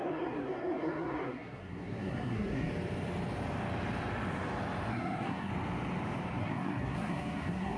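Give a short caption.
Loram rail grinder working along the track.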